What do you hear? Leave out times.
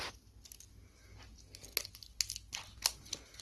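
Thin clear plastic wrap being peeled and torn off a plastic toy egg by hand.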